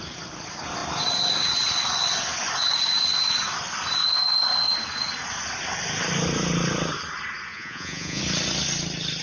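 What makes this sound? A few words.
insects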